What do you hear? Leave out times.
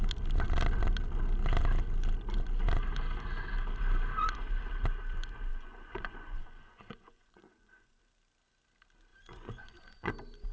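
Muffled rumble and frequent rattling knocks of a bicycle rolling over rough, wet road, picked up through the bike mount by an action camera sealed in a waterproof case.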